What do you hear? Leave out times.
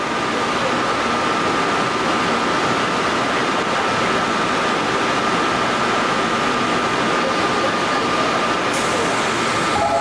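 Seoul Metro Line 4 subway train running through a tunnel.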